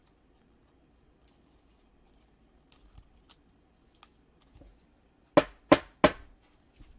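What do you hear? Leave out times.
Soft plastic rustling and scraping as a trading card in a thin plastic sleeve is slid into a rigid plastic toploader.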